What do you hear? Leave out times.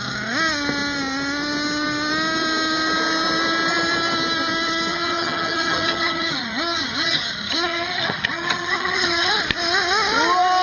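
Small nitro RC buggy engine running and revving up and down under throttle.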